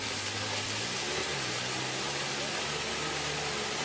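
Polaris RZR 4 side-by-side's engine running under throttle as it drives through a mud hole, its pitch dropping and rising as the revs change about one and two seconds in.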